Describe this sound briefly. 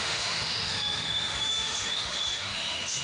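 River water rushing steadily over rocks, with birds chirping in short high calls and quick trills above it.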